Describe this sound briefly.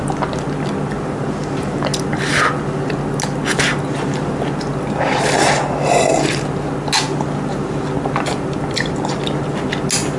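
Close-miked mouth sounds of someone drinking homemade watermelon juice, seeds and pulp included, from a hollowed-out watermelon shell.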